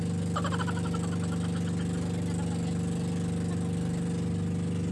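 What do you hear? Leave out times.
Outrigger boat's engine running steadily under way: a loud, constant drone with a strong low hum that holds one pitch throughout.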